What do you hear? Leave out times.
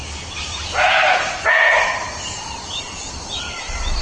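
A deer calling.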